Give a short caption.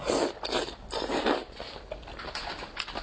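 A person eating wide flat noodles in sesame sauce close to the microphone: steady wet chewing clicks and smacks.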